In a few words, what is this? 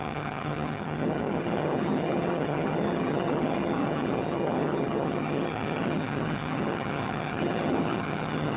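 jet engine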